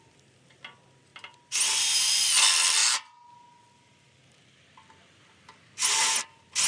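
Milwaukee FUEL cordless impact driver driving self-tapping screws into a metal bracket: a few light clicks, then a run of about a second and a half, a short blip, and another long run near the end.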